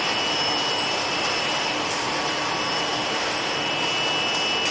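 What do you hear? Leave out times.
Steady industrial din of a steel ball production line running: induction heating furnace and hot rolling machinery, with constant high-pitched tones held over the noise.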